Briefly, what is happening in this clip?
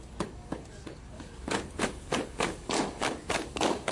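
Drill platoon's hard-soled shoes stamping on asphalt: a few scattered stamps.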